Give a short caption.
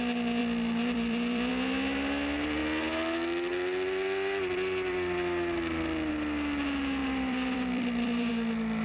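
Sport motorcycle engine heard onboard at a race start. A deep rumble.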